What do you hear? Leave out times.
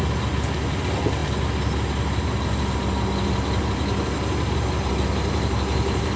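Caterpillar C13 diesel engine of a 2009 NABI 40-foot transit bus running with a steady low drone, heard from the rear seats inside the bus.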